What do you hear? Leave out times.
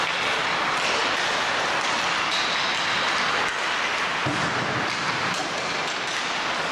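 Ice hockey arena noise: a steady wash of sound with scattered sharp clacks.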